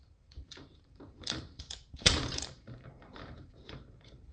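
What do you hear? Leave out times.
Self-adjusting wire stripper clicking and clacking as its handles are squeezed on a wire to grip and strip the insulation.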